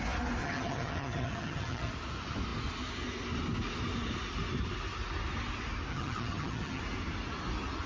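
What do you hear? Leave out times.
Electric locomotive passing close by.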